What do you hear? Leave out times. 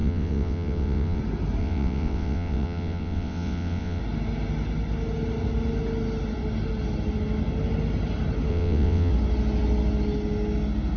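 Kobelco SK200 excavator's diesel engine running steadily while the boom and bucket dig and lift wet mud, its note swelling and easing as the hydraulics take load.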